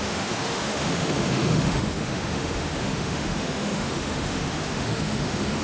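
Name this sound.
rain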